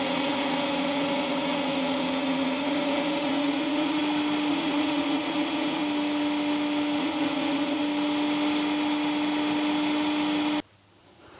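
Palm-router toolpost grinder running at speed on a lathe, its small grinding wheel grinding the work turning in the chuck. A steady hum and high hiss start just after the beginning and cut off suddenly near the end.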